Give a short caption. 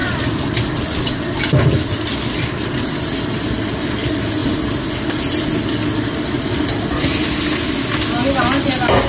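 Kitchen cooking sounds: a steady hiss under scattered clinks and knocks of bowls, pots and utensils, a few of them sharper and louder.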